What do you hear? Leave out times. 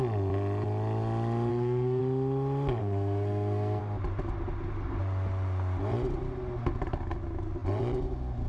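Exhaust of an Audi S3 8V facelift's turbocharged 2.0-litre four-cylinder with the resonators deleted, heard right at the rear bumper. The revs climb under acceleration and fall sharply at each gear change, over and over.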